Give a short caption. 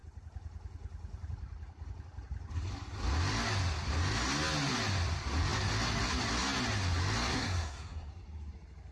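Hyosung GT 125 motorbike's 125 cc V-twin engine idling.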